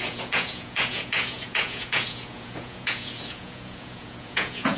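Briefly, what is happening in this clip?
Chalk writing on a blackboard.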